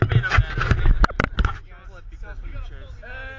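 Knocks and rubbing on a handheld action camera's microphone as it is turned around, over a low rumble, for about two seconds. Then, a little after two and a half seconds in, several people start a loud, long held group yell.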